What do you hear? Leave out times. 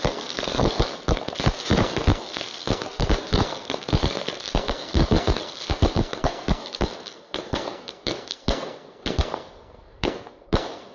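Fireworks display: a rapid, continuous barrage of bangs and crackles from aerial bursts.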